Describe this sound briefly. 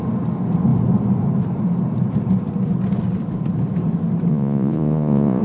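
BMW E90 M3's V8 engine heard from inside the cabin while driving, with road noise.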